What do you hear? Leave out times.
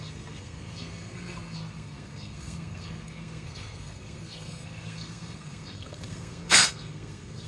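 Outdoor ambience: a steady low hum with short, high bird chirps repeating throughout.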